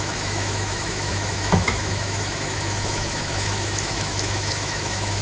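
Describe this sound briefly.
Breaded cod fillets frying in shallow hot oil in a non-stick pan: a faint, steady sizzle.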